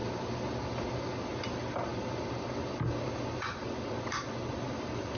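Canned butter beans being tipped into a pot of simmering stew: several sharp clicks and knocks of the tin and utensils against the pot, the loudest a dull thump about three seconds in, over a steady low hum.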